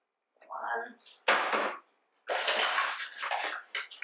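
Paper flour bag rustling and crinkling as a measuring cup is dug into the flour: a short sharp scrape about one and a half seconds in, then a longer rustle through most of the second half.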